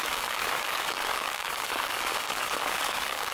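Steady rain falling on a tarp overhead, with many separate drops ticking sharply on the fabric.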